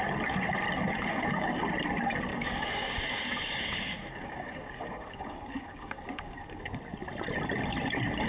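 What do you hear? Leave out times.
Scuba breathing underwater through a regulator.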